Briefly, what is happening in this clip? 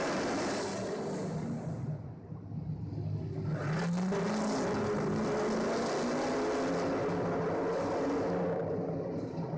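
Ken Block's Hoonicorn Mustang V8 revving hard.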